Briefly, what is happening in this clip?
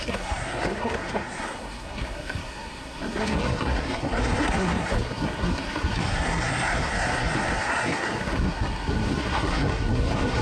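Mountain bike descending a dirt trail at speed: wind rushing over the camera microphone and tyres rumbling over the dirt.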